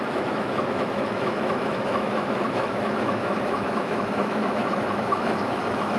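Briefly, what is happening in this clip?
Vertical milling machine with an end mill cutting a V bevel along a metal blade edge: a steady, dense cutting noise at an even level.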